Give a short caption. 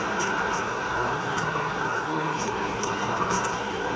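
Delta 3D printer printing.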